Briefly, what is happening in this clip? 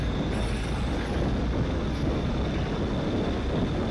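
Onboard sound of a Ninja kart racing: its small engine running hard with wind noise, a steady high whine and occasional knocks from the chassis.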